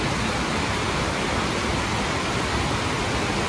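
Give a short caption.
Steady, even rush of heavy rain and flowing floodwater.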